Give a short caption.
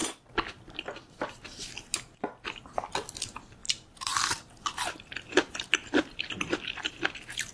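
Close-miked crunching and chewing of chonggak (ponytail radish) kimchi: crisp bites one after another. Wetter chewing of a spoonful of curry rice joins later.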